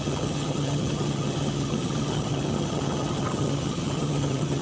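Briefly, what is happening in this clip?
Steady engine and road noise of an open motor vehicle travelling at speed, heard from on board, with a faint steady whine above the drone.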